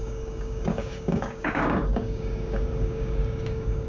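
Handling noise of an umbrella fishing rig and its packaging: two sharp knocks about a second in, then a brief crinkling rustle, over a steady low hum.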